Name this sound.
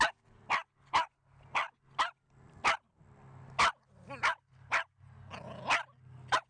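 dog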